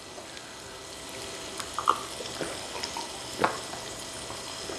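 Slices of beef sizzling steadily on an electric tabletop grill, with a few light clicks of tableware.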